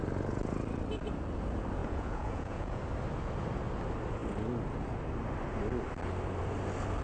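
Steady wind rush and the running of a carbureted Honda Beat scooter's small single-cylinder engine, heard on the move from a camera worn on the rider's helmet, with road traffic around.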